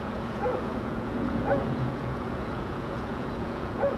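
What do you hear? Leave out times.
A dog barking repeatedly.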